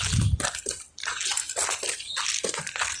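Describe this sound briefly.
Irregular crunching footsteps on a forest trail.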